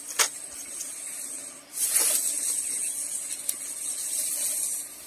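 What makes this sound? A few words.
knocking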